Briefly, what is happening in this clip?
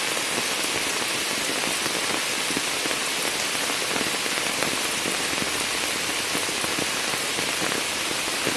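Steady rain pattering onto standing floodwater and the leaves of an overhanging shrub: a dense, even hiss of countless drops.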